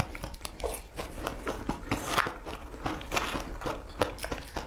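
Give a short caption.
A person biting and chewing mouthfuls of frozen shaved ice, with a dense run of crisp crunches and crackles.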